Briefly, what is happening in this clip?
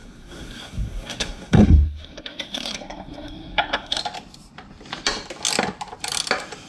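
Ratchet wrench clicking in short runs while loosening bolts at the bottom of a motorcycle's front fork.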